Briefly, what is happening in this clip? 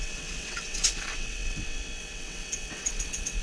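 Steady electrical hum with a few faint, sharp ticks while slush is scooped by hand out of an ice-fishing hole.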